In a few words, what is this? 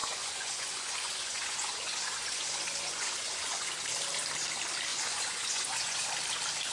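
stream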